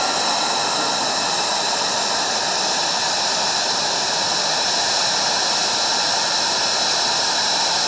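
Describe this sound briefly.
F-22 Raptor's twin Pratt & Whitney F119 turbofans running loud in flight overhead: a continuous jet noise with a steady high whine.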